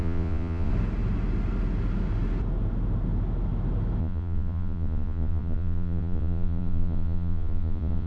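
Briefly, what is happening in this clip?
Helicopter in flight heard from inside the cabin: a loud, steady drone of rotor and engine with a low hum, under a rushing hiss.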